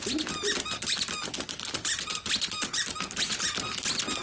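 Dog claws tapping and scratching rapidly on a tablet's touchscreen, a quick run of clicks, mixed with many short high squeaks.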